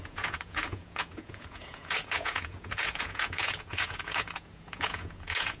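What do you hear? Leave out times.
Plastic 3×3 Rubik's cube being turned by hand.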